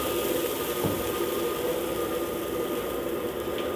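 Chilli sauce simmering in oil in a wok over a steady mechanical hum, with one light clink about half a second in.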